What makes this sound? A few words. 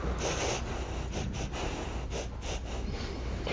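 breathing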